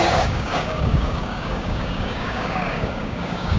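Several 1/8-scale RC buggies and truggies racing around a dirt track, their motors whining and rising and falling in pitch as they accelerate and brake. There is a low thump near the end.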